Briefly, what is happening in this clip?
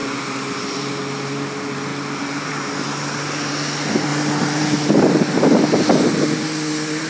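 Jet airliner engines running at an airport apron: a steady hum with a faint high whine.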